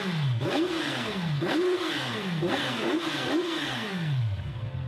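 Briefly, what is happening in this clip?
2018 Kawasaki Z1000's inline four-cylinder engine on its stock exhaust, revved in about eight quick throttle blips, each rising and falling in pitch.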